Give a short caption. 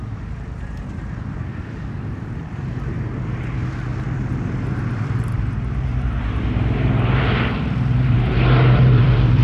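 Avro Lancaster bomber's four Rolls-Royce Merlin piston engines droning in a low flyby.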